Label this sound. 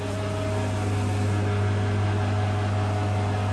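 extractor fan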